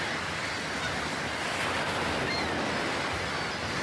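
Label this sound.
rushing noise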